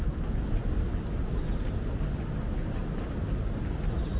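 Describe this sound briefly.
Night city street ambience: a steady low rumble of traffic and background hum, with no single sound standing out.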